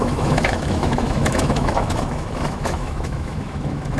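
A Dacia Logan running at low speed on a loose gravel and stone track, heard from inside the cabin: a steady engine and road rumble with scattered crunches and ticks of stones under the tyres.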